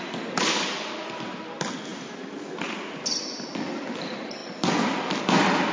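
Volleyballs being struck and hitting the hard hall floor: four loud smacks and a few softer ones, each ringing out in a long echo, with short high shoe squeaks in between.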